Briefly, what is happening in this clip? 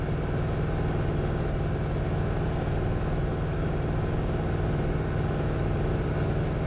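Fiatagri 88-94 tractor's 3.9-litre turbo diesel engine working under load while driving a BCS Neva R8 disc mower through grass.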